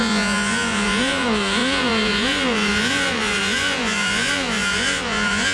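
Radio-controlled model racing boat engines running at high revs: one whining engine note wavers up and down in pitch about twice a second, over a steadier, lower engine drone.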